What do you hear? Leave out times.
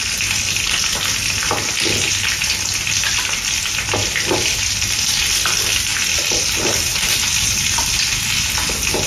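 Fatty pork pieces sizzling in hot oil in a wok, a steady hiss, with scattered light taps and scrapes of a steel ladle as the rendered fat is spooned out.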